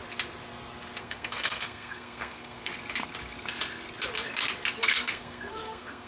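Light metal clicks and scraping of a Smith & Wesson PC1911 slide, barrel and tight-fitting Briley barrel bushing being worked by hand. Scattered clicks, with a short run near one and a half seconds in and a longer, louder run around three and a half to four and a half seconds in.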